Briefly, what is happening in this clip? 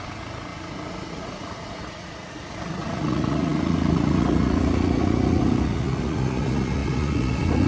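Bajaj Pulsar 150's single-cylinder engine running with its air filter removed while riding. The engine note rises and falls as the throttle is opened and shut, with several quieter stretches of throttle off between louder pulls.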